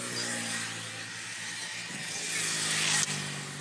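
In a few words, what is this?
hammer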